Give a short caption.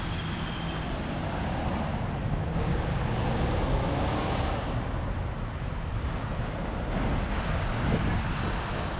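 City street traffic: a steady wash of cars and other vehicles on a busy road, swelling and easing as vehicles pass.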